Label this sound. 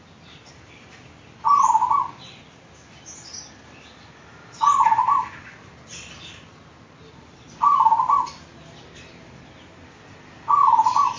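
zebra dove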